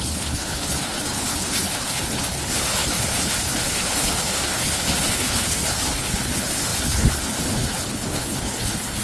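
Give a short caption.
Heavy rain pouring in strong storm winds as a rain-wrapped tornado nears.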